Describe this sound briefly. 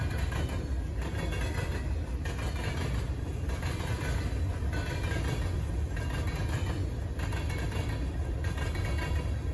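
Covered hopper cars of a long freight train rolling past, their wheels making a steady rumble with regular clacks over the rail joints.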